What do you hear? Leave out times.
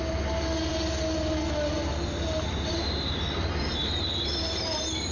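Amtrak train led by a P32AC-DM diesel locomotive pulling into the station.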